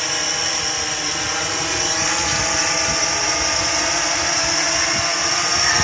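Blade 350QX quadcopter's four brushless motors and propellers whining steadily as it hovers low, drifting while it intermittently loses GPS lock. Low gusty rumble of wind on the microphone underneath.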